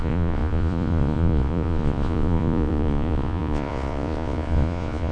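Outdoor city ambience: a steady low traffic rumble with a faint engine hum, and people's voices in the background.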